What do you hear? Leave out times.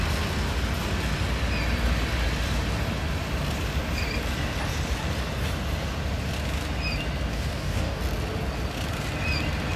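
Freight cars of a mixed manifest train rolling past close by: a steady, loud low rumble of steel wheels on the rails.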